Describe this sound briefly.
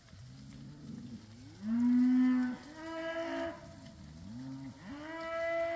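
A herd of cattle mooing, many overlapping calls from several cows one after another.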